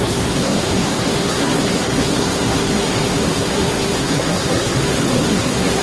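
A forest stream flowing, giving a steady, even rush of water.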